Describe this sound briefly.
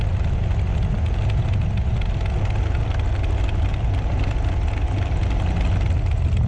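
Cockpit sound of a P-40 Warhawk's V-12 engine and propeller running at low power through the landing: a steady, heavy low drone.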